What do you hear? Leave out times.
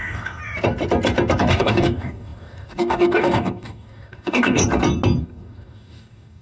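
A rusted rear brake rotor on a 2003 Ford Explorer is twisted and pulled off the hub by hand. It scrapes and grates against the parking-brake shoes inside its hat in several short bursts.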